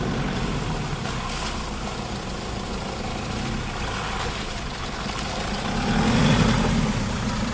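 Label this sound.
SUV engine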